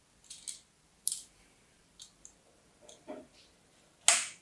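Dry Palmolive bar soap being cut with a thin metal tool: a few faint, crisp cracking clicks, with the loudest and longest crack a little past four seconds in.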